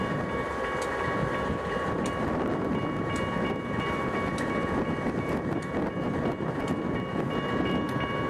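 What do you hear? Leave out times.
Diesel locomotives of a standing BNSF light-engine consist, GE units, idling.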